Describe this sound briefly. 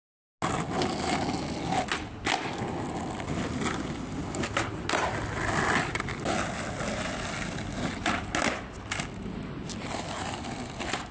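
Skateboard wheels rolling on rough asphalt.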